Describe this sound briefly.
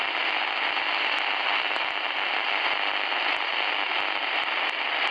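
Tecsun portable shortwave receiver tuned to 2133 kHz, on a railway radio channel, playing steady band hiss through its speaker, with many irregular crackles of static and no voice on the channel.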